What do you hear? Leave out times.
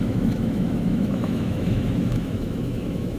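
A Honda car heard from inside the cabin pulling away.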